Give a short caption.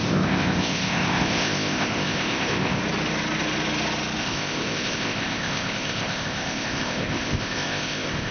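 Small air-cooled gasoline engine running steadily, driving a large circular ice saw through lake ice, with a hiss from the blade cutting the ice.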